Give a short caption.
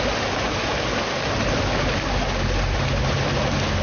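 Steady rain falling on leaves, mixed with the rushing of a small mountain stream swollen by the rain, with a few sharper drop hits now and then.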